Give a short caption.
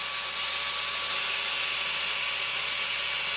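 Rotary polisher running steadily while compounding car paint.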